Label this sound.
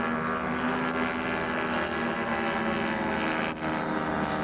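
model airplane engine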